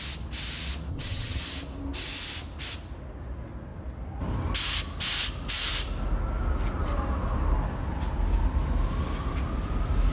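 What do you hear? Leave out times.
Compressed-air gravity-feed spray gun spraying two-part primer: the air-and-paint hiss comes on and off in repeated short trigger pulls.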